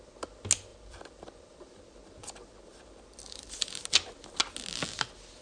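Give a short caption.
Peel-off booklet label on a plastic oil bottle being lifted and unfolded by hand.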